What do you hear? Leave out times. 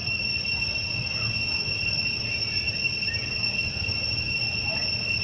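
Insects droning in a steady, unbroken high-pitched chorus, over a faint low rumble.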